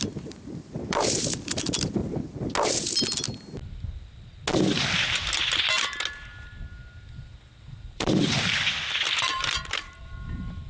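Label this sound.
rifle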